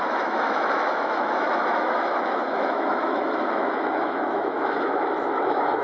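Jet engine noise from a Swiss Airbus A330 flying in formation with Patrouille Suisse F-5 Tiger II jets, a loud, steady rushing sound with no change in level.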